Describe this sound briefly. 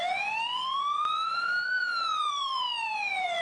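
Fire engine's wailing siren.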